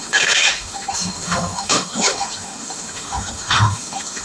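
Pork, fried tofu and potatoes simmering in a brown sauce in a wok: the sauce bubbles with scattered pops, the fullest burst about half a second in.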